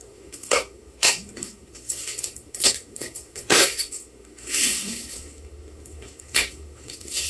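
Hard plastic of a Sanol moisture-absorber tub clicking and crackling as its lid is pried off and handled. There is a series of sharp snaps, the loudest about three and a half seconds in, with short crinkly rustles between them.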